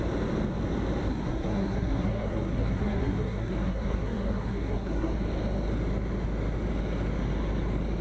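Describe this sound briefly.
Small single-engine propeller airplane's engine and propeller droning steadily, heard from inside the cockpit with airflow noise.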